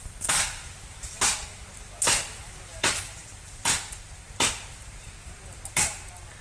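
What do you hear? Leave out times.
A hand blade chopping into a tree.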